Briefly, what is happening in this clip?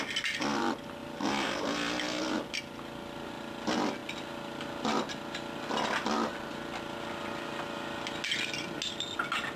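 Gison GPW-4500 pneumatic air hammer with a flat chisel running continuously as it chips ceramic tiles off a wall. Its buzz wavers in pitch as it is pressed against the tile.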